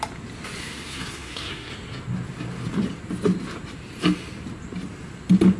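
A few soft, short handling knocks and rustles over a faint steady hiss, the last and loudest pair near the end: foam pieces being handled and set down on a wooden workbench.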